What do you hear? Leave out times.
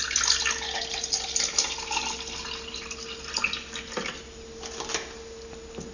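Milk poured in a thin stream into a glass, faintly splashing as the glass fills.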